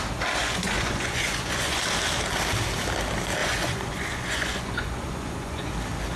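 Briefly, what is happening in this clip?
A person chewing a mouthful of burger, with soft crunching and wet mouth noises.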